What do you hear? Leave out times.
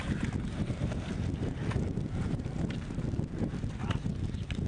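Skateboard wheels rolling over concrete, a low rumble with wind on the microphone.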